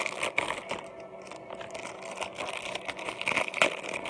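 Plastic toy packaging being handled close to the microphone, rustling with small knocks, and one sharper knock near the end.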